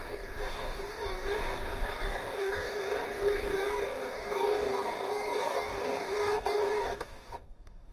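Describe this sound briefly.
Motorized dental float grinding an Arabian horse's teeth, filing down uneven edges.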